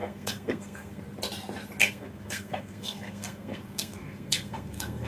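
Close-miked eating sounds: a string of short, irregular wet clicks and smacks from chewing mouthfuls of fried rice, with a steel spoon scraping the steel plate, the loudest click about halfway through.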